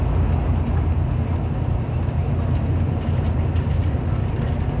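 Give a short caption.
Steady low drone of a bus's engine and road noise, heard from inside the cabin while it cruises at speed.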